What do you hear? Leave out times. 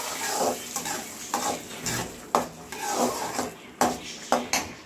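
Hot oil sizzling in a pan as a ground onion, tomato and green chilli paste goes in.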